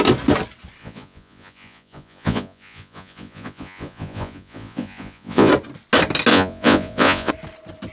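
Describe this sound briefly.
Wooden furniture being knocked apart and handled.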